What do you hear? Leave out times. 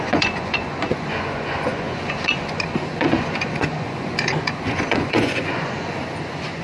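Irregular metallic clinks and knocks of a long flat screwdriver levering in a Tokico brake caliper, pushing the caliper piston back, over a steady low background hum.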